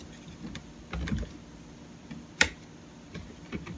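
Scattered small plastic clicks and knocks of a phone being fitted into the spring-clamp phone holder on a Hemmotop tripod head, with a dull knock just past a second in and a sharper click about two and a half seconds in.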